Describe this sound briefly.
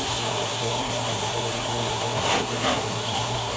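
Food sizzling on a grill, a steady hiss over a constant low hum, with a few short sharp clicks.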